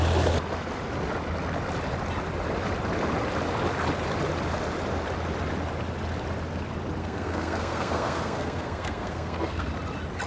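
Sea surf washing against the rocks of a jetty, a steady wash of water, with wind on the microphone giving a low rumble that drops away about half a second in.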